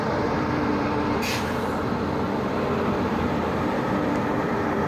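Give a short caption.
Passenger express train running.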